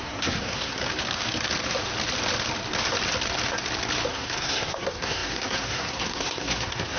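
Crisp fried chicken pieces tumbling from a wire frying basket into a steel bowl and settling against one another: a dense, steady crackling rustle with many small ticks.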